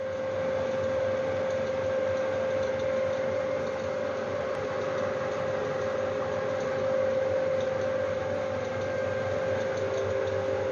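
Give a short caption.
Strong Simplex Millennium 35mm film projector running.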